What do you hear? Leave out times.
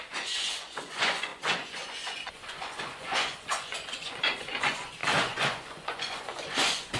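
Handling of black-and-white kasuri weft yarn as it is pulled off its spool and wound rapidly around a hand.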